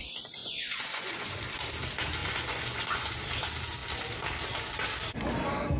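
Pot of water boiling with chicken thighs: faint, steady bubbling with many small crackling pops, briefly dropping out about half a second in.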